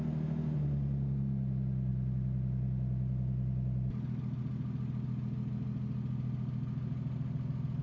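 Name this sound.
car engine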